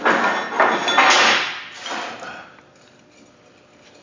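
Metal welding rods clattering and clinking as they are handled at a steel table. The rattling dies away after about two and a half seconds.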